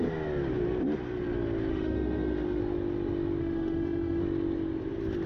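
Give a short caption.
KTM 300 two-stroke dirt bike engine running under a steady throttle while riding singletrack.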